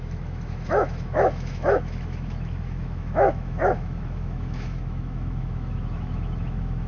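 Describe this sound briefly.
A dog barking in short groups of two or three.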